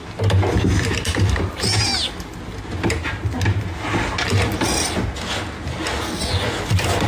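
Newborn kitten giving thin, high-pitched mews: one clear cry about one and a half seconds in and fainter ones later, with soft handling rustles and clicks.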